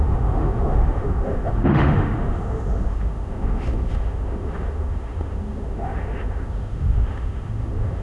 Mikolajczyka, Szczecin, Poland
Sounds of renovation.
25 September 2010